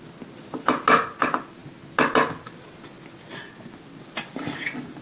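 Small metal lock parts clicking and tapping against each other and a wooden pinning tray as a pin-tumbler padlock is taken apart. A cluster of sharp clicks comes about half a second in, two more follow a second later, and there is faint handling near the end.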